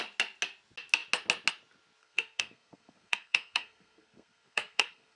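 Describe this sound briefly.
A chisel being driven into a wooden log by quick, sharp blows in bunches of several strikes with short pauses, chopping out the waste between saw kerfs.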